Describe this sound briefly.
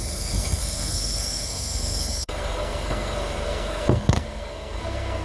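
Car tyre rolling slowly over liquid-filled plastic syringes.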